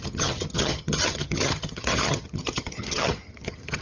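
Cardboard box being opened by hand: tape and cardboard torn and scraped in a run of short, irregular rips, going quiet briefly near the end.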